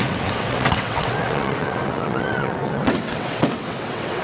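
Aerial fireworks shells bursting: a quick double bang at the start, another about a second in, and two more about three seconds in.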